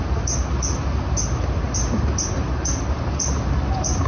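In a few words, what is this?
bird wings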